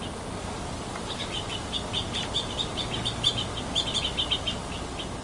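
Small songbirds chirping: a few scattered high chirps, then a quick run of many chirps from about a second in until near the end. A low steady background rumble runs underneath.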